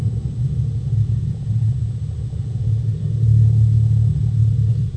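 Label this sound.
rumble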